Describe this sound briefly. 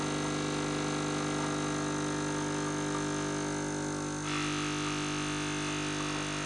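Krups Nescafé Dolce Gusto capsule coffee machine brewing a lungo, its pump running with a steady hum as it forces water through the capsule.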